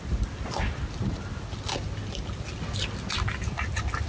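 Chihuahua chewing a raw broccoli stem: faint, irregular crunching bites, coming closer together in the second half.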